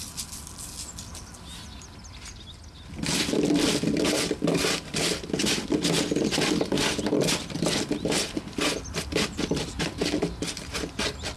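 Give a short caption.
A faint patter of garlic powder sprinkled from a shaker onto cubed potatoes and eggplant.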